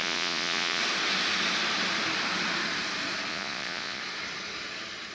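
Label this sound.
electric locomotive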